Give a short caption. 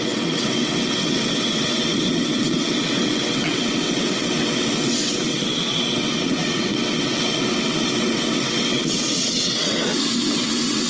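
Steady, loud rush of air from a blower running on a gas-fired rooftop package unit.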